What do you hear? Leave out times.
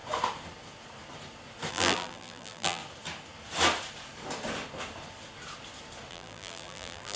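Someone moving about out of sight and handling things: about a dozen short knocks and rustles at irregular intervals.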